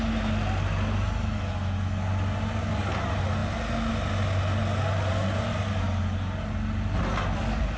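Caterpillar 312F hydraulic excavator's diesel engine running steadily as the upper structure swings around and back, with a faint whine rising and falling in pitch in the middle.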